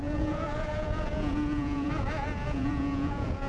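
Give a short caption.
Yamaha XJ6 inline-four engine running at fairly steady revs while riding, its pitch holding nearly level with small shifts, over loud wind rush on the microphone.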